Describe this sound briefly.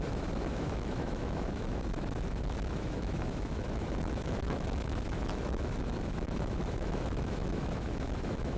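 Steady wind rush and road noise from a motorcycle riding at speed, heard through a helmet-mounted camera's microphone.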